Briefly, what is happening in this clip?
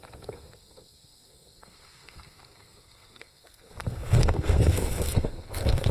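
Handling noise from a fishing lure and a baitcasting reel worked by hands right at the microphone. A few light clicks come first.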